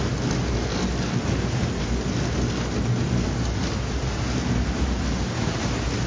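Steady wind rumbling on the microphone over the wash of the sea, with the low, even hum of the boat's engine underneath.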